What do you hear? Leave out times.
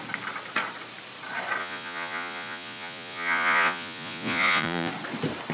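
Small steel ball rolling and rattling through the plastic tracks of a Perplexus Epic maze ball as it is tilted, in stretches of rolling broken by a few sharp clicks.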